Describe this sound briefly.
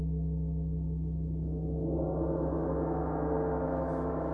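Large bronze gongs struck with soft mallets, their deep tones ringing on and overlapping.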